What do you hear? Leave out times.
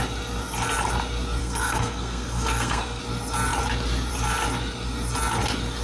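A small 3D-printed plastic claw-foot walking robot, driven by an N20 gear motor, walking on a wooden desk.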